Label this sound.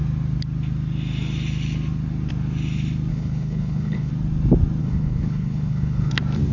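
engine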